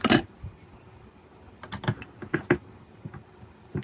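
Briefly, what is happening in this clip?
Hands handling small plastic model-kit parts close to the microphone.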